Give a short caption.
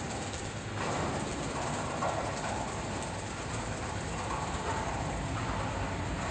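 Plastic raffia cutting machine with dust-removing blower running steadily, a continuous mechanical hum and rattle.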